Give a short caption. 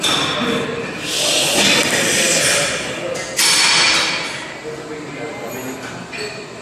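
A man's forceful, hissing exhales and strained breathing through gritted teeth, repeated irregularly across a heavy set of presses on a plate-loaded incline chest press machine. Occasional metallic clinks and thuds come from the machine and its iron weight plates.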